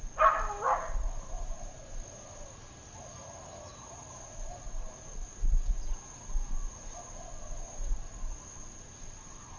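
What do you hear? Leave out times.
A dog barking intermittently at a distance: a single bark early on.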